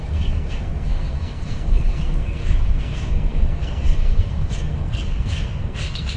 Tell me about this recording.
Lago del Bosque de Chapultepec. Lunes.